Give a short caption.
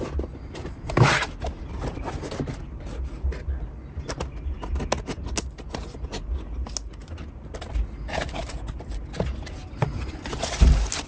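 Cardboard box being handled and opened by hand: a run of short scrapes, taps and flap sounds.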